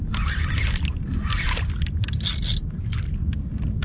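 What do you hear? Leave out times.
Water sloshing and splashing around a fishing kayak, in several short hissing bursts over a steady low rumble of wind on the microphone.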